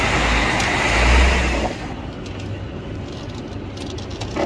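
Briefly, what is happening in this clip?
Heavy diesel trucks running, with a steady low engine rumble that changes as the scene cuts.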